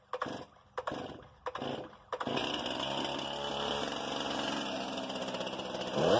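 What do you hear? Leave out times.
Stihl MS 261 C-M VW two-stroke chainsaw being pull-started.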